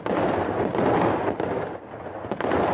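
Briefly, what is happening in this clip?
Fireworks going off.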